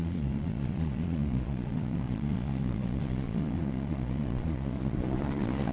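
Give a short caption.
Container freight train's wagons rolling past close by: a continuous heavy rumble of steel wheels on the rails.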